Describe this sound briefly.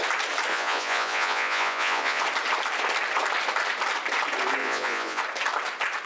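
Audience applauding: many hands clapping together at a steady level, starting suddenly.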